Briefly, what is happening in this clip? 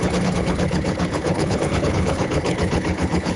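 Brother Dreamweaver embroidery machine stitching an outline onto hooped stabilizer. A few separate clicks as it starts.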